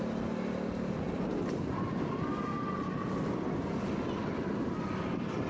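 Loud, steady street noise of traffic, with a brief held higher tone about one and a half seconds in.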